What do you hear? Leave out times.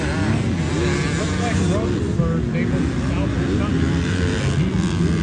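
Motocross dirt bikes racing on the track, engines revving up and down as they go through the gears.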